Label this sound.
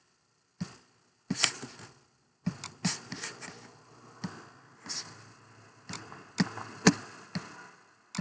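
mouse click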